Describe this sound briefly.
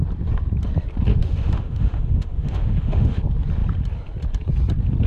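Canyon Grail gravel bike rolling over a loose, rocky trail: tyres crunching on stones with frequent sharp clicks and rattles from the bike, under heavy wind rumble on the microphone.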